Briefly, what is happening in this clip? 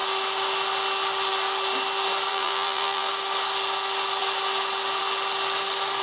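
Electric right-angle drill spinning a foam-backed sanding disc against maple and mahogany turning on a wood lathe, a steady high whine with a sanding hiss as it comes up to speed.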